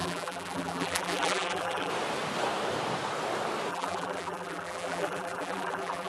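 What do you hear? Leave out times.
Small waves washing steadily onto a pebble beach, with wind on the microphone.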